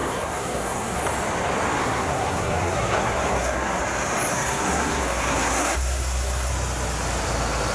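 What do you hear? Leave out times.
City street traffic: trucks, a bus and cars running and passing, a steady low engine rumble that swells and fades as heavier vehicles go by.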